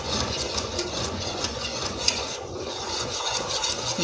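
Wire whisk scraping around a metal saucepan as it stirs a milk-and-flour white sauce that is thickening on the stove, a continuous run of short scratchy strokes.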